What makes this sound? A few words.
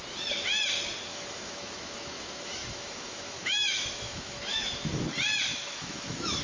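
crow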